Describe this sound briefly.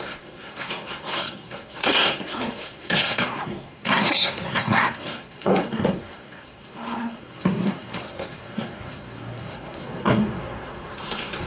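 Tools and small objects being handled and set down on a hard counter: irregular clatter, scrapes and knocks.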